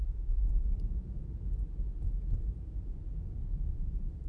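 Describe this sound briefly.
A car driving on city streets: low, steady road and engine noise.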